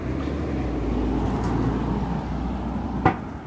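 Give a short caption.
A motor vehicle passing on the road.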